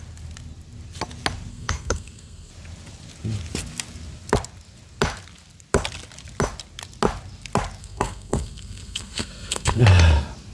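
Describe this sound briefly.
Small claw hammer striking a block of rock, chipping pieces off: a few scattered blows.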